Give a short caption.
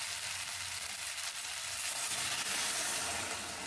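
Spiced drumstick and potato sizzling in hot oil in a steel pan.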